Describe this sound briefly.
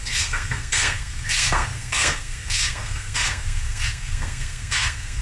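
Boerewors and rice frying in a pan.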